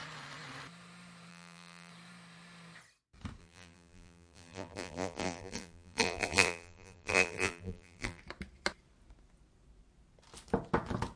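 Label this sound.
blender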